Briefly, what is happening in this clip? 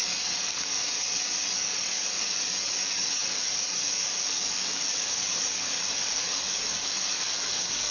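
Ultrasonic cleaning tank with flowing, overflowing water running: a steady, high-pitched hiss and whine from the cavitating water.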